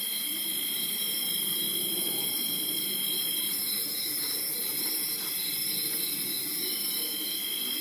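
Night insects such as crickets chirring steadily in several overlapping high pitches, over a faint low rushing noise.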